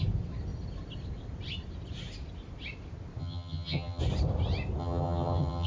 Las Narices, Coyotillos - Thunders and sheperd in the mountain Las Narices
At the mountain Las Narices close to Coyotillos, storm is arriving and some thunders are clapping, before the rain. The sheperd and their goats are coming down, and Luz is coming to me at the end to have a chat. Some dogs are barking and coming down with the goats.
Recorded by a ORTF setup with 2 Schoeps CCM4 Microphones in a Cinela Windshield. On a Sound Devices 633 recorder
Sound Ref MXF190617T10
GPS 23.315748 -101.184082
Recorded during the project "Desert's Light" by Félix Blume & Pierre Costard in June 2019